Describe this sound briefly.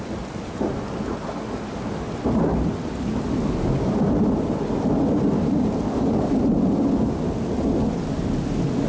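Long roll of thunder over steady heavy rain.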